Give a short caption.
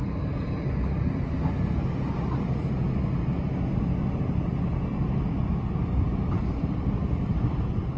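Mack LE garbage truck's diesel engine running steadily with its hydraulics working.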